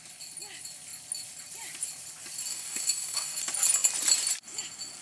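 A dog-drawn tricycle rolling over a grassy trail, its rattling clatter growing louder as it comes close and passes, then cut off abruptly near the end. A faint short call repeats about once a second underneath.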